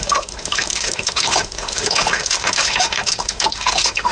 metal ring in creek (contact mic)
a metal ring in the creek recorded with a contact mic
AB, Canada